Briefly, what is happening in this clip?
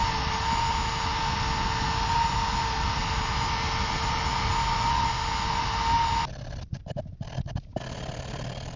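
Power drill spinning a wire wheel against a metal part, a loud steady whine with a hiss.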